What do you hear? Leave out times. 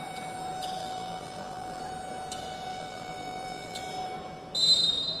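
Steady ambient noise of an indoor basketball hall, with a faint steady hum and a few faint high clicks.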